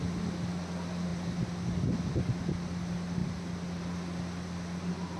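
Steady low hum of room ventilation running, with a few brief soft clicks a little before halfway.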